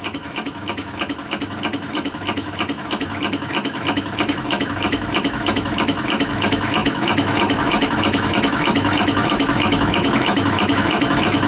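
Two small solenoid engines running together, an old one switched by a mercury switch and a scratch-built one: a fast, even clicking of plungers and linkage that grows a little louder toward the end.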